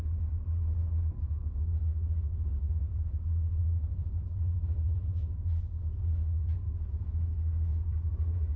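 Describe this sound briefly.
Steady low rumble inside a moving cable car cabin, with a faint steady hum above it.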